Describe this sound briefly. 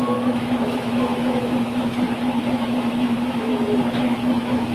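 A steady low hum, one constant tone, over an even background noise.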